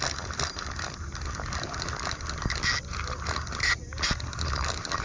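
Fishing reel being cranked steadily to bring in a hooked smallmouth bass, its gears making a fast, even clicking rattle. A short falling sound is heard right at the end.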